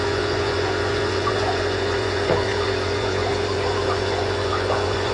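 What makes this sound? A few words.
aquarium pump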